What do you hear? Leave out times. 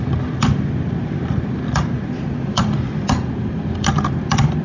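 Two Beyblade spinning tops circling each other in a plastic stadium, clacking together in sharp, irregular clicks.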